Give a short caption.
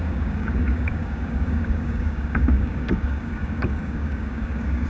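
Low steady background rumble with a few scattered light clicks and taps.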